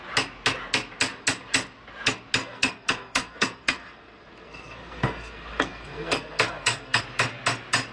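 Small hammer striking a silver ring on a steel ring mandrel to shape it. The sharp metallic taps come about three a second, stop for about two seconds midway, then resume.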